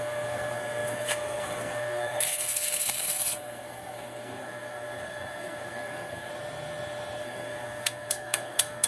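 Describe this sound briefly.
Steel pieces being handled and tapped for welding: runs of quick light metal knocks and clanks, over a steady two-note electrical whine.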